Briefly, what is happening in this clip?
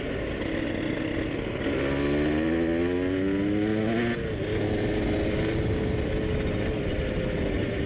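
Motorcycle engine heard from the rider's helmet.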